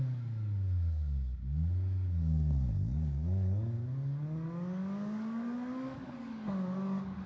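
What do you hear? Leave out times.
Honda S2000 four-cylinder engine through a GReddy Supreme SP stainless dual-muffler cat-back exhaust.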